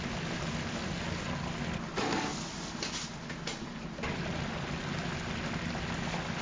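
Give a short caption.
Chicken pieces sizzling and crackling in a large pot of hot deep-frying oil as a wire basket stirs and lifts them, with a steady low hum underneath.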